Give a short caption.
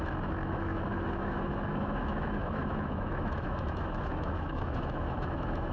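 A slingshot dirt-track car's small single-cylinder engine running at steady revs, heard loud and close from a camera in the cockpit, with a constant hum and rattle from the car on the dirt.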